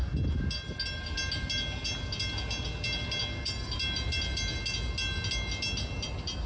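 A railroad bell ringing steadily at about three strikes a second over the low rumble of a train. The ringing starts about half a second in and stops near the end.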